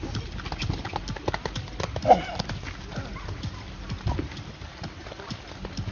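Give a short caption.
Horse's hooves on a wet sand arena at a canter: a quick, regular run of hoofbeats, with a few louder knocks.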